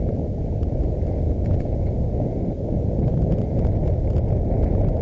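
Wind buffeting a helmet-mounted camera's microphone over the rumble of a mountain bike rolling fast downhill on dry, sandy dirt, with a few faint clicks.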